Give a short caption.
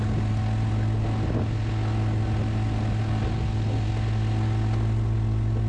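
Pickup truck engine running steadily at low speed while towing a tree stump on a chain: a constant low drone that does not change in pitch.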